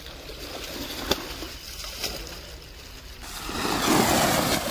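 Water splashing and churning, faint at first and then much louder about three and a half seconds in.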